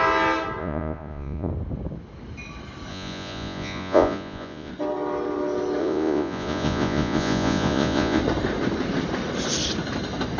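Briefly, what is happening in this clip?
Approaching NJ Transit push-pull train sounds its multi-tone horn in three blasts.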